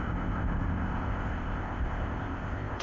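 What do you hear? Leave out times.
Steady city background noise, a low hum of distant traffic.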